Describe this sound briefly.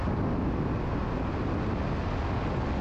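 Car driving at highway speed.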